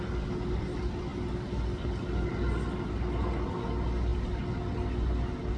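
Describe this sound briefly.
Steady low mechanical rumble with a constant hum, like traffic or a machine running.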